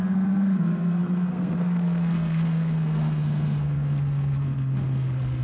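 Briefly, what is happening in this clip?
Yamaha MT-09's 847 cc three-cylinder engine through an Akrapovic full-system titanium exhaust with no baffle, accelerating and shifting up through the gears. The revs climb and drop back at each change.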